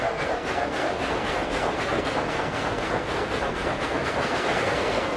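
Tweetsie Railroad's narrow-gauge steam train running, a steady loud rumble with a quick regular beat of about four or five a second.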